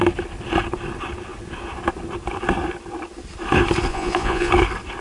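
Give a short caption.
Airflow and handling noise on a pole-mounted action camera during a tandem paraglider flight: a steady rush with many irregular sharp clicks and knocks.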